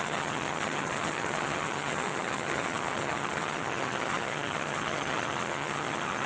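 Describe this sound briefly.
MAN B&W auxiliary diesel generator engine running, heard as a steady, even machinery noise with no distinct beat.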